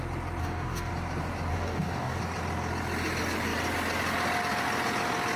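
1996 Blue Bird school bus engine idling while still warming up, getting steadily louder and more hissy as it is heard closer to the engine compartment, with a steady whine coming in after about four seconds. A single short knock about two seconds in.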